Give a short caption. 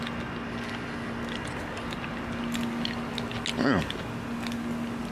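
Close-up chewing of Hot Tamales chewy cinnamon candy: small wet clicks and smacks of the mouth over a steady low hum.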